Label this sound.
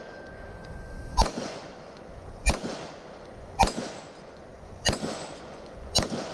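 handgun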